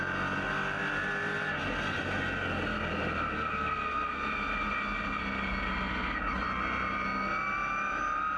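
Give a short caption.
Race car engine heard from inside the cockpit at race pace.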